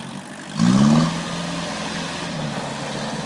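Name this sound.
tractor engine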